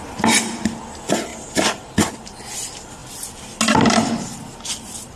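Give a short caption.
Kitchen knife finely chopping parsley on a plastic cutting board.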